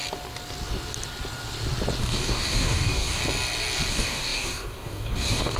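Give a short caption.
Bicycle rolling along an asphalt road, heard from a camera mounted on the bike: a knobby tyre rumbling on the pavement and wind on the microphone, with scattered clicks and rattles.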